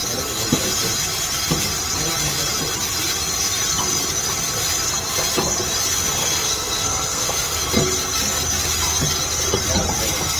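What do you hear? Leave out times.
Household items being handled and set down on a kitchen counter.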